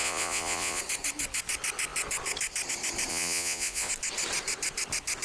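Spirit-box ghost-hunting app sweeping through static: a faint, even, rapid pulse of hiss, about six chops a second.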